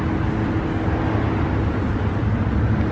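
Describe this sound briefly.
Steady machine drone from a stainless steel industrial shredder and bone breaker running, a low hum under an even noise with a faint held tone.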